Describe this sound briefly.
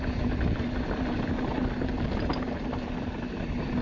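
Mountain bike rolling down a rocky downhill trail: a low rumble of wind on the microphone with a steady buzz underneath, and scattered clicks and rattles as the tyres and bike go over rock.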